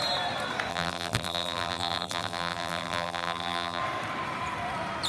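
Echoing din of a large hall with several volleyball courts in play: many voices chattering and volleyballs being hit and bouncing, with one sharp smack of a ball just under one and a half seconds in.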